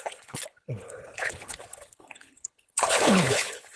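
Muddy water and mud squelching and sloshing as a hand digs in a shallow, drying pond bed, with a burst of splashing noise about three seconds in. A short low sound falling in pitch comes about a second in and another just after three seconds.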